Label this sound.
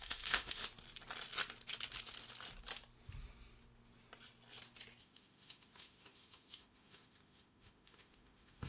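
card pack wrapper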